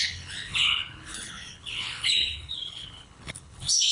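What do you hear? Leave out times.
A flock of budgerigars chattering: many fast, overlapping chirps and warbles.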